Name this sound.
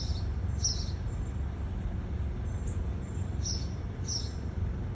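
cardinal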